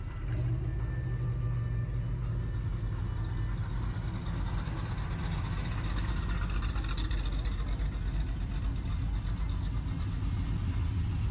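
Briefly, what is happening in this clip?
A car engine runs with a steady low rumble.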